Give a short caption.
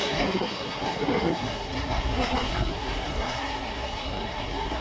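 Empty biomass hopper wagons of a freight train rolling over a level crossing, wheels clattering rapidly over the rail joints.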